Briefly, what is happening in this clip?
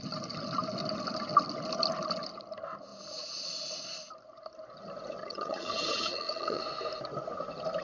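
Scuba diver breathing through a regulator underwater: short hissing inhalations alternating with longer bubbling exhalations, several breaths over, with a faint steady hum beneath.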